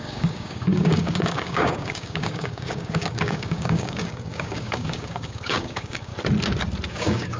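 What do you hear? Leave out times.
Water pouring, dripping and splashing, with scattered knocks and handling noises over a steady low hum.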